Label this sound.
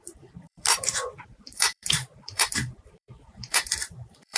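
hole punch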